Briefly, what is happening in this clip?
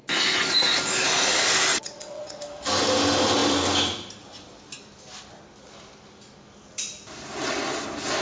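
Oxy-fuel torch flame hissing in three separate stretches that start and stop abruptly.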